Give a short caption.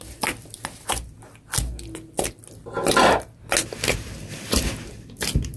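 Hands kneading soft, sticky bread dough in a plastic basin.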